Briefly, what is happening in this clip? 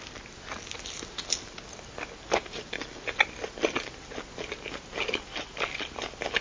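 Close-miked chewing of a pork-belly-wrapped rice ball (nikumaki onigiri): a dense run of short mouth clicks and smacks as the mouthful is worked.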